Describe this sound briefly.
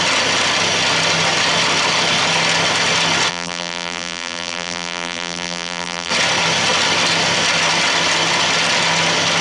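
Milling machine spindle running flat out at 1600 rpm with a 12 mm high-helix solid carbide end mill, face-milling the valve seat face of a model engine's cylinder. It is a steady, unchanging machining sound.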